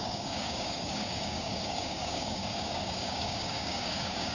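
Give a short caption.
Maize thresher running, a loud, steady, unbroken machine noise.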